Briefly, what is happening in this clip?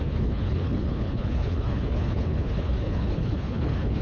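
Wind buffeting the microphone of a sport motorcycle cruising at highway speed, a steady low rush with the engine's faint even hum underneath. It swells briefly a few times.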